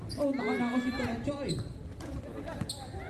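Basketball bouncing on a court during a game. A man's voice calls out about half a second in and holds for nearly a second.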